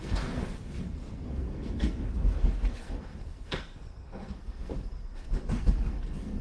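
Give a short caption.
Hand pallet jack rolling a loaded pallet along a truck trailer's floor.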